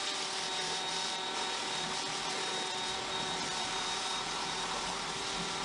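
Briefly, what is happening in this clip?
A Greenworks 1700 PSI electric pressure washer running steadily with a constant motor whine, its spray hissing as it rinses foam off a car.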